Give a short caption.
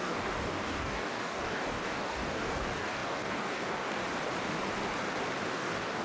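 Shallow mountain river running over rocks.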